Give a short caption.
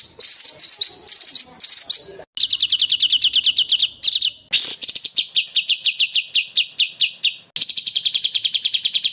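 Songbird recordings spliced together: fast, dense trills and chattering runs of rapidly repeated sharp notes, each phrase cut off abruptly before the next begins.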